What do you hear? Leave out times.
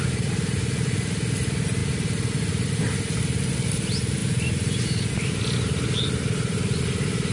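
A motor running steadily: an even low drone at a constant pitch, under a faint steady high hiss and a few light ticks.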